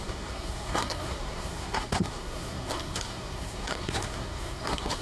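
A measuring cup scooping vermiculite from its bag and pouring it: faint rustling with a few scattered light clicks and taps, the sharpest about one and a half seconds in and again about three and a half seconds in.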